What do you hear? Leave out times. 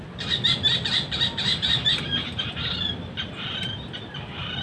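A bird chirping in a quick chattering run.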